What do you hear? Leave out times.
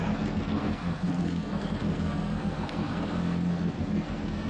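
Yamaha GP1800R SVHO jet ski's supercharged four-cylinder engine running at a steady speed, its hum holding one pitch throughout, over a steady rush of water and wind noise.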